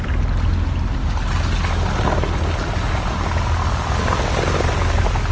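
Small outboard motor on an aluminium jon boat running steadily as the boat pulls away.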